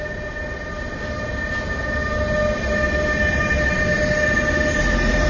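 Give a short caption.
E483 electric locomotive hauling a container freight train past at close range: a steady whine over the rolling of the wheels, growing louder as it nears.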